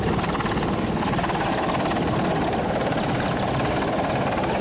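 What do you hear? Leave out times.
AW101 Merlin helicopter lifting off and climbing away: loud, steady rotor beat over the turbine engines at take-off power.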